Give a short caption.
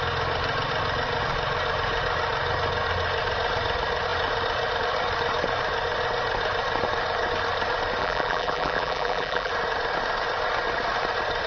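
Manual push reel lawn mower cutting grass, its spinning blade reel making a steady whirring clatter.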